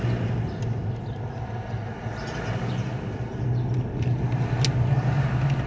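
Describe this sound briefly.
Car engine and road noise heard from inside the cabin while driving, the engine note rising and falling several times as the car speeds up and slows.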